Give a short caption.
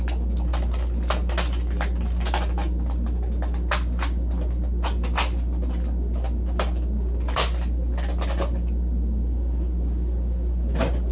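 A steady low hum with a scattering of sharp clicks and taps over it.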